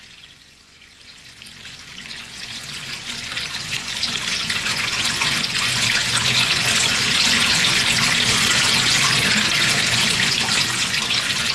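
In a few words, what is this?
water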